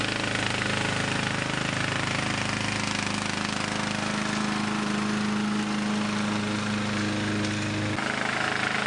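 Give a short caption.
Partner P145107H ride-on lawn tractor with its mower deck and grass bagger, engine running steadily under mowing load.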